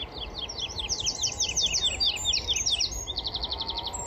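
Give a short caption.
Woodlark singing from a perch: a run of phrases, each a fast series of repeated high notes, some phrases falling in pitch, with short pauses between them.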